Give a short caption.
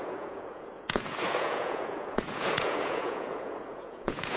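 36-shot 30 mm firework cake firing its shots in sequence.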